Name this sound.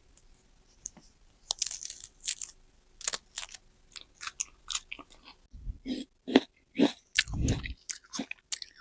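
bread tearing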